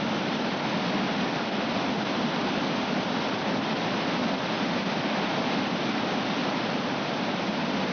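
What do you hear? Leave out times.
Steady, loud rush of a river rapid: whitewater churning and crashing over the rocks.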